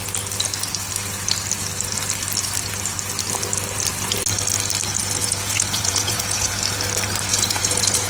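Breaded cauliflower steak frying in shallow oil in a nonstick pan: a faint, steady sizzle with fine crackling.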